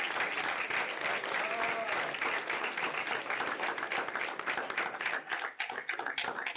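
Audience applauding: a dense round of clapping that thins to a few scattered claps over the last couple of seconds and dies away just before the end.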